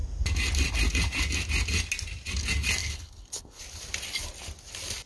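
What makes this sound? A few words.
hand saw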